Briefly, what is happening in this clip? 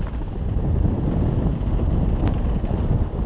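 Wind buffeting the camera microphone and tyres rumbling over a dirt trail as a mountain bike rides fast downhill, with scattered clicks and rattles from the bike.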